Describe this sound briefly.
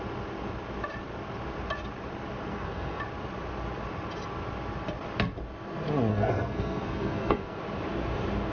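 Chopped steak sizzling in its juices in a frying pan on an induction hot plate: a steady hiss with scattered sharp ticks. A spatula stirs it and scrapes the meat against the pan.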